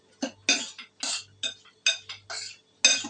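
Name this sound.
spoon and bowl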